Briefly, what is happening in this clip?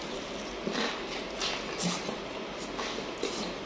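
Close-miked eating sounds of a man chewing ayam kremes, fried chicken with crispy fried crumbs, eaten by hand: faint, with a scattering of short soft clicks and smacks from the mouth and fingers over a steady low hiss.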